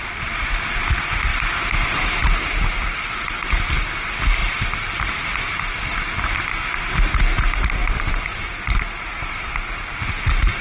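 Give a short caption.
Snowboard sliding and carving over groomed corduroy snow: a continuous scraping hiss that rises and falls with the turns. Frequent sharp clicks and bursts of low wind rumble on the helmet-mounted camera.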